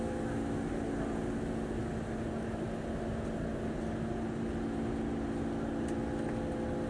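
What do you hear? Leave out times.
Steady interior hum of a Singapore MRT train car standing at a station with its doors open, with several steady low tones from the car's onboard equipment.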